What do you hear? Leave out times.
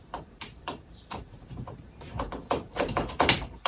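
Plastic runners and hooks clicking and rattling on a curtain rail as they are handled, in scattered light taps.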